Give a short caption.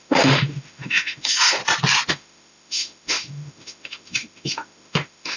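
Irregular bursts of crinkling and rustling as a hockey card pack's wrapper is torn open and the cards handled, with a few light knocks.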